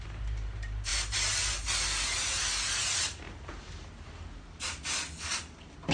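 Aerosol can of quilt basting spray hissing: a short spritz about a second in, then a steady spray for about two seconds, and a few quick spritzes later. A short scuff near the end.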